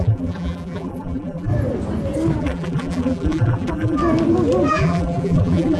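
Children's voices chattering and calling out indistinctly over a general murmur of people in the room.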